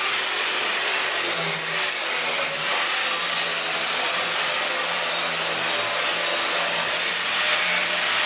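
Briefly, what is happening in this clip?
Electric angle grinder grinding steel, a loud steady grinding hiss with the motor's whine.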